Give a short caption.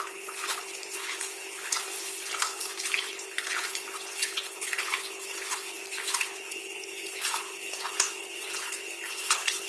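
Hands squeezing and mixing cubed meat in marinade in a bowl.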